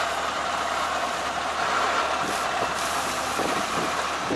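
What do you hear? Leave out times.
Kubota ARN460 combine harvester's engine running steadily at idle. Rice straw rustles faintly as it is pulled by hand out of the clogged straw-cutter opening.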